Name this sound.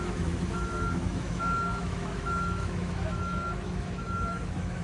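backup alarm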